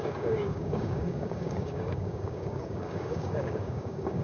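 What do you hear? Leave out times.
Indistinct chatter of people talking in the background, over light wind on the microphone.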